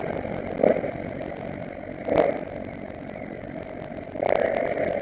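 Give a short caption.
Motorcycle engines, among them a Honda CBR1000RR's, running at low speed in town traffic, heard from a helmet-mounted camera.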